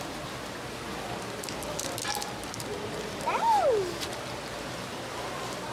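Water running steadily through a gem-mining sluice. About one and a half seconds in comes a quick cluster of clicks and crinkles as rough stones are handled into a plastic bag. A short voice sound falling in pitch, the loudest thing, comes about three and a half seconds in.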